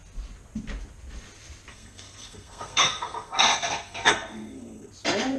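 Dishes clattering and knocking together in a kitchen cupboard as a bowl is pulled out, in a few short bursts about two and a half seconds in and again near the end.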